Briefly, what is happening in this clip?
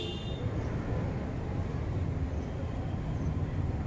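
Steady road-traffic rumble from passing vehicles.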